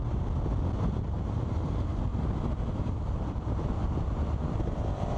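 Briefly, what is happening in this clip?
KTM 1290 Super Adventure S's big V-twin accelerating hard through the gears: after a steady spell.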